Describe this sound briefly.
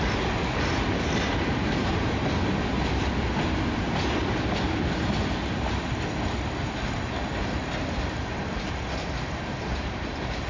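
Freight cars of a slow-moving manifest train rolling past: a steady rumble with the clickety-clack of wheels over the rail.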